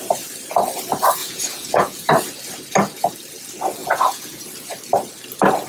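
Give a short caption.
Wooden spoon stirring washed jasmine rice and diced vegetables in a nonstick skillet.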